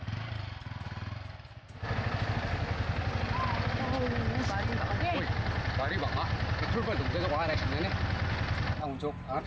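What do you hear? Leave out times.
Sport motorcycle engine running with a steady low rapid pulse, ridden off along a dirt path.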